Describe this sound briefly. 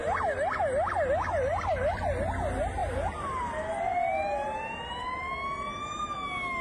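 Sirens of several fire engines sounding at once.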